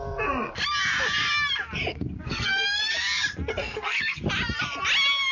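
A child's high-pitched squeals and shrieks of excitement, several in a row, inside a plastic playground tube.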